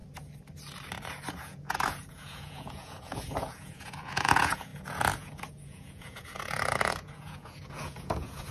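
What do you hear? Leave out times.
Paper pages of a picture book being handled and turned.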